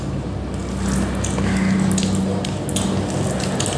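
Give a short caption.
Wet, sticky clicks and squishes of fingers pressing and gathering curry-soaked rice on a steel plate, eating by hand, at irregular short intervals.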